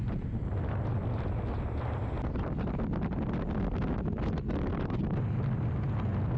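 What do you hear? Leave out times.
Wind rushing over the microphone of a selfie-stick camera on a moving electric unicycle, mixed with road noise.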